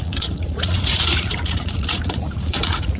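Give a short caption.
Shallow water sloshing and splashing as someone wades and feels through it by hand, with a couple of sharper splashes.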